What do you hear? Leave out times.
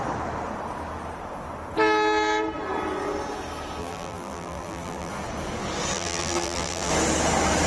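An Amtrak passenger train of stainless-steel coaches rushes past close by.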